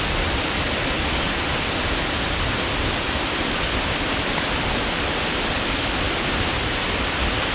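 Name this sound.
rushing noise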